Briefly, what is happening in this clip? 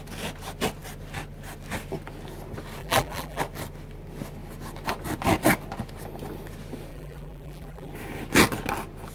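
Hands flexing and rubbing a worn Nike Air Max 90 sneaker close to the microphone.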